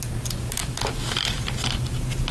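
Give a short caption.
Light clicks and taps of a small metal servo and aluminium gear rack assembly being handled and turned over in the hands.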